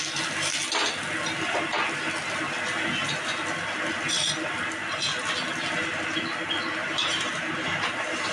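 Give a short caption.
A steel spoon clinking and scraping against an iron tawa while a paratha is pressed, oiled and turned over on it. The sharp clicks come irregularly over a steady hiss.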